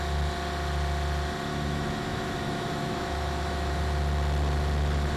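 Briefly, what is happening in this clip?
Compass 6HV radio-controlled helicopter in flight, heard from a camera mounted on its frame: a steady whine made of several even tones from the motor and drivetrain over the low drone of the spinning main rotor.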